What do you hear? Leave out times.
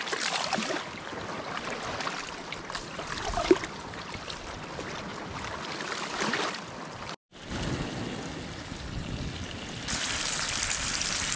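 Wind gusting over the microphone and small harbour waves lapping on a sandy beach.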